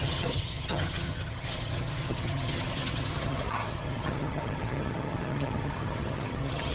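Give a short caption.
Kitchen tap water running over raw shrimp in a glass bowl as they are rinsed, with a couple of sharp knocks.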